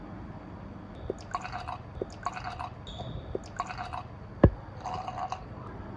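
Milk glugging in short bursts as it is poured from a carton into a plastic baby bottle. A single sharp knock comes about three-quarters of the way through and is the loudest sound.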